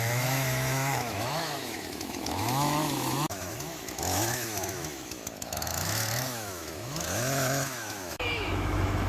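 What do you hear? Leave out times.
Two-stroke chainsaw cutting through a log, its engine note wavering up and down under load.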